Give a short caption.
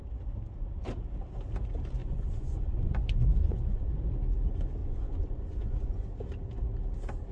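Land Rover Freelander 2 driving slowly through a shallow ford and onto a dirt track, heard from inside the cabin.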